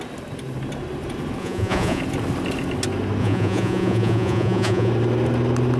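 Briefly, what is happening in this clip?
Car engine and tyre-road noise heard from inside the cabin while driving, the engine note rising slowly as it picks up speed, with a few light clicks and rattles.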